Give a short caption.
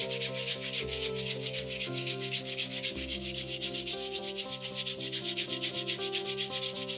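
A cured resin piece being sanded by hand on sandpaper: rapid, even back-and-forth scratching strokes.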